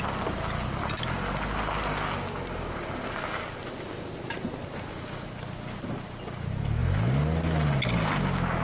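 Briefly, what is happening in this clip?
Yamaha XS650 parallel-twin engine running at a low idle.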